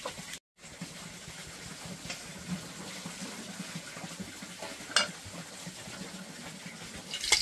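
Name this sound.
bowl and utensil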